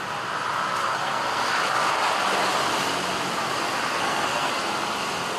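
Steady road traffic noise: a continuous rush of passing vehicles, swelling a little about two seconds in.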